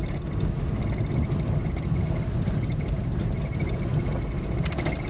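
Peugeot 106 driving on a narrow lane, heard from inside the cabin: a steady low rumble of engine and road noise, with a brief knock about four and a half seconds in.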